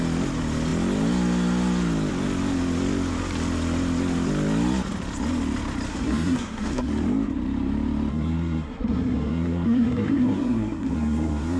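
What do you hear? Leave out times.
Beta 300RR two-stroke single-cylinder enduro motorcycle engine under way at low speed, the throttle opened and closed again and again so the pitch rises and falls in short surges.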